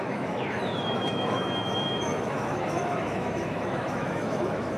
Zagreb, demonstrations for Varsavska - against devastation
demonstrations in center of Zagreb against devastation of the public pedestrian zone for private interest
City of Zagreb, Croatia, 19 July 2010